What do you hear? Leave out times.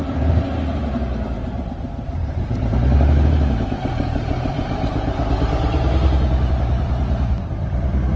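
Bulldozer's heavy diesel engine working under load.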